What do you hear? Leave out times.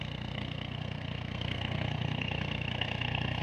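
A tractor's diesel engine runs steadily, driving a tubewell pump that lifts water from about 300 ft down.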